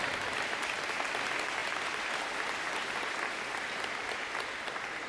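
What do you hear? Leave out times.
Audience applauding, many hands clapping at once.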